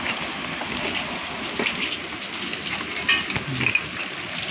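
Steady hiss of rain on a wet steel deck, with a few sharp metallic clinks and knocks as steel tools and a test jig are handled over anchor bolts.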